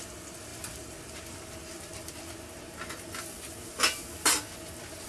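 Steady hum of food-trailer kitchen equipment, with two short clatters of cookware about half a second apart near the end.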